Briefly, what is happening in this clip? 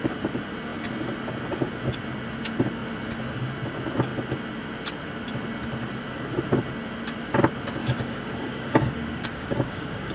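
2.5 mm hex driver backing out the small screws of a machined-aluminium RC beadlock wheel by hand.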